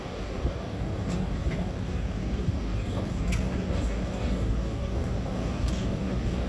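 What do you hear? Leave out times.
Car driving along a road, heard from inside: a steady low rumble of road and wind noise.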